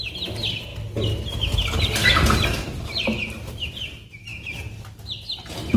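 Half-grown chickens peeping in runs of quick, high chirps. From about a half to two and a half seconds in there is a scuffle of flapping wings and scattered wood shavings as a bird dodges a reaching hand.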